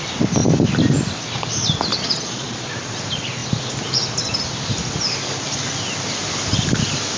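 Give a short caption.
Birds chirping in short, scattered calls over a steady outdoor hiss.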